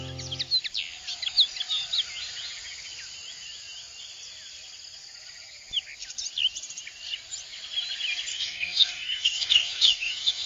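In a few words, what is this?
birds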